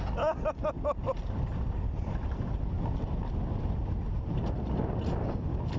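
Alpine coaster cart running down its rail track: a steady rumble of wheels on the rails mixed with wind on the microphone. About half a second in comes a quick run of five short, pitched chirps, and there are scattered light clicks from the ride.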